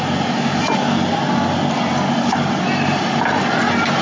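A few sharp knocks of a cleaver striking a round wooden chopping board as a shallot is sliced, the two loudest about a second and a half apart. A steady low mechanical hum runs underneath.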